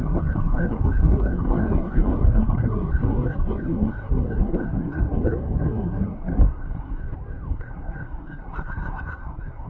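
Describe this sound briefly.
Emergency siren sounding a fast repeating warble.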